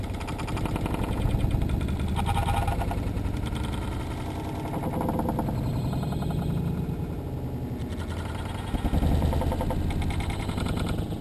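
House sparrows chirping and fluttering at a seed feeder, heard slowed down along with the 120 fps slow-motion footage, so the sound comes out as a deep, drawn-out, wavering rumble that is pretty creepy. It swells louder twice, briefly, near the start and again later on.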